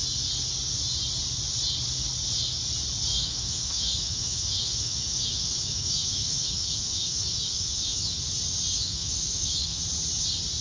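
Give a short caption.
Steady, dense chorus of insects buzzing high in summer woods, with a fast even pulse.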